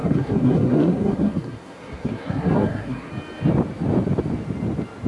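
Strong wind buffeting the camcorder's built-in microphone: an uneven, gusting low rumble that eases briefly near the middle, then picks up again.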